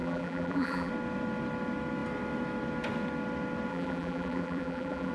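Steady hum inside a parked camper van, with a short faint sound about a second in and a brief knock about three seconds in. The knocking on the van is one she puts down to strong wind outside.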